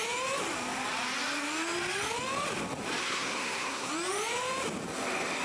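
Kawasaki ZX-6R sport bike engine revving up several times while riding, its pitch climbing and then dropping back between each rise.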